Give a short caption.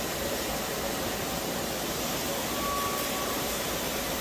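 Citizen K16 CNC Swiss-type lathe running a machining cycle, with a steady rush of coolant spraying over the tooling.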